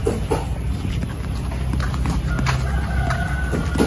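Chickens, with a rooster crowing faintly in the second half, one long held call, and a few short clucks early on.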